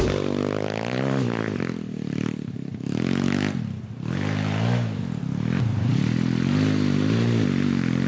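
MRF 140 RC pit bike's single-cylinder four-stroke engine being ridden, after a brief knock at the start. Its revs rise and fall several times, then hold higher for a few seconds before dropping near the end.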